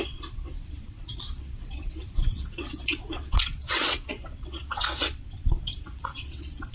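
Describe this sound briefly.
Close-up chewing of rice and fried pork eaten by hand, with frequent sharp wet smacks and clicks from the mouth and from fingers mixing rice on a metal plate.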